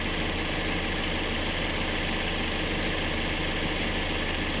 Sound effects > Other mechanisms, engines, machines
clip auto (12)
Toyota, Auto, Avensis